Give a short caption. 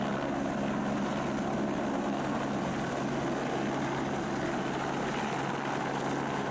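Cessna 172's piston engine and propeller heard from inside the cockpit, a steady drone with a hum.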